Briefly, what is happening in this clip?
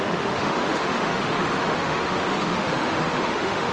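Shallow mountain river rushing over rocks in riffles: a steady, even rushing of water.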